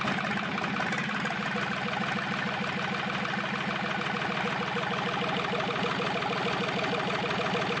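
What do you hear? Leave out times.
Ford 3000 tractor's three-cylinder engine running steadily with the rocker cover off, its exposed valve train of rocker arms and springs working in a fast, even rhythm.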